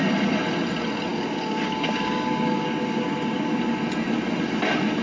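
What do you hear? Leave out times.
A vehicle engine running steadily, with indistinct voices.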